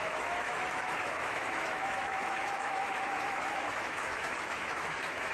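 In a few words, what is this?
applause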